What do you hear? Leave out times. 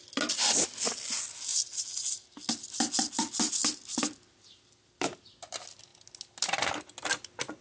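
Raw rice being dispensed from a push-button plastic dry-food dispenser into a plastic bowl, rattling and clicking in quick runs.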